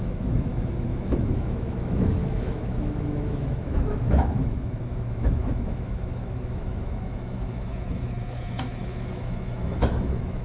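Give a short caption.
Running sound inside a JR West 201 series thyristor-chopper electric train as it slows for a station under its regenerative brake.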